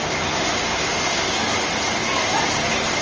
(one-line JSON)
{"title": "Ln., Huacheng Rd., Xinzhuang Dist., New Taipei City - Sound from Factory", "date": "2012-02-13 14:18:00", "description": "Sound from Factory\nZoom H4n +Rode NT4", "latitude": "25.06", "longitude": "121.47", "altitude": "12", "timezone": "Asia/Taipei"}